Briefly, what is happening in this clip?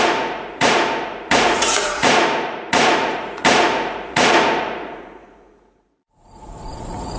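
A click.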